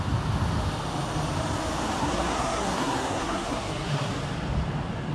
Soundscapes > Urban
Bus driving by recorded on an iPhone in an urban area.Bus driving by recorded on an iPhone in an urban area.
transport, bus